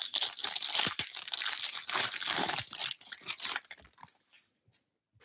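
Clear plastic wrapper being torn and crinkled off a stack of baseball cards: a dense crackling that stops about four seconds in.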